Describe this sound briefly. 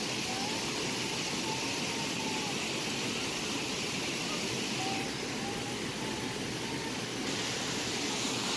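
Steady rushing of a cascading mountain stream and small waterfall tumbling over rocks, its tone shifting abruptly a few times.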